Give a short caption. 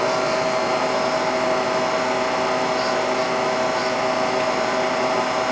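A steady mechanical hum and whir from a motor or fan.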